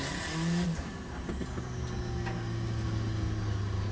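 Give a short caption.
Turbocharged Nissan CA20ET four-cylinder engine in an S12 Gazelle, heard from inside the cabin, revving hard under load. Its pitch climbs and drops again and again as the car accelerates and comes off the throttle.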